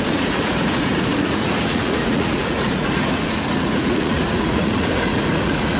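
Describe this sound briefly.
Freight cars rolling past close by: a steady, loud rumble of steel wheels on the rails, with a running clickety-clack of the wheels over the track.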